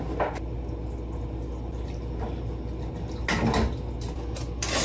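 Spoon stirring, scraping and knocking in a metal cooking pot, with the loudest clunk about three seconds in and a short scrape near the end.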